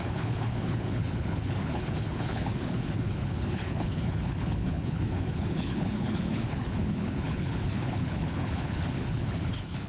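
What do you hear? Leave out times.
Container freight train's loaded flat wagons rolling past close by: a steady heavy rumble of wheels on rail.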